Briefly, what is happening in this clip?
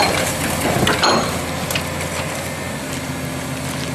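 Excavator's engine and hydraulics running steadily while its grapple crushes a car, with about five sharp metallic clanks and cracks of crumpling sheet metal and glass.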